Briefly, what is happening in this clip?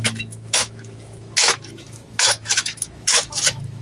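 Metal garden tool digging and turning stony soil.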